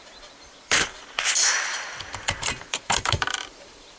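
A single shot from a scoped .22 rimfire bolt-action rifle about a second in. It is followed by a run of sharp metallic clicks and rattles lasting about two seconds as the bolt is worked.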